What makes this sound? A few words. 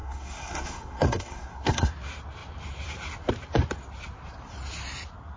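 trowel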